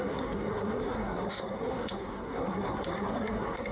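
Small handling sounds of a brass pump fitting being disconnected from a suspension fork's air valve: a few light clicks and one short hissy burst about one and a half seconds in, over a steady low room hum.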